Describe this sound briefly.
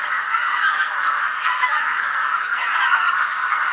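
A large flock of greater white-fronted geese calling without a break, many honks overlapping into a continuous clamour, as the geese come in to roost.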